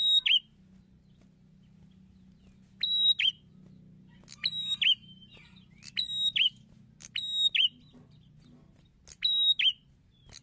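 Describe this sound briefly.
Caged prenjak (a rufous-headed tailorbird) calling over and over.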